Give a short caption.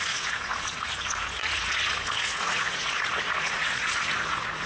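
Fish pieces deep-frying in hot oil in a large iron kadai, the oil bubbling and crackling steadily.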